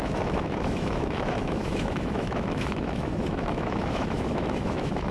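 Steady wind buffeting the microphone at the open window of a moving bus, over the low rumble of the bus and the road.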